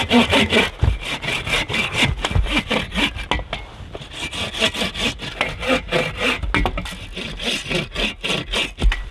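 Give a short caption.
Hand saw cutting through a log of firewood in quick, rhythmic rasping strokes.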